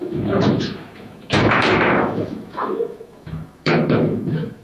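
Sharp hard knocks of play on a table football table, the ball struck by the players' rod figures and rattling against the table. There is a quick pair of loud knocks about one and a half seconds in and another just before four seconds, with lighter clacks between.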